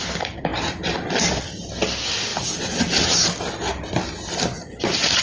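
A cardboard shipping box being pulled open by hand: flaps tearing, crumpled kraft-paper packing rustling, with sharp knocks and clicks, the loudest about one and a half seconds in.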